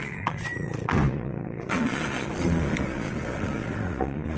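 Car running along the road, a steady rumble and road noise, with one sharp thump a little over half a second in.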